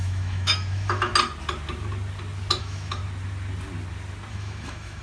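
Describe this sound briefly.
Sharp metal clinks of a lug wrench working on a wheel's lug nuts as they are tightened, a few irregularly spaced strikes. A steady low hum runs underneath.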